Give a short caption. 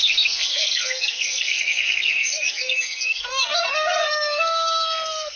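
Many small birds chirping in a dense chorus.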